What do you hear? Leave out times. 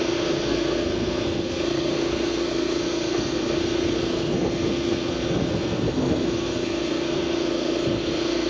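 Small petrol engine of a homemade band sawmill running steadily under load while the band blade saws through a squared timber cant.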